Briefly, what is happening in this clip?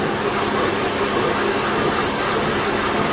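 Pressure washer running with a steady hiss of its water jet and a low motor hum.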